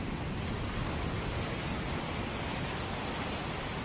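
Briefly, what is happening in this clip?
Heavy rain falling in a steady, dense rush, broken by several short cracks of thunder.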